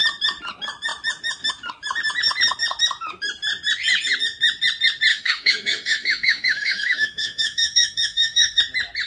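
Cockatiels chirping in quick runs of short, high calls, a few a second, running into a more continuous warbling call from about three and a half seconds in.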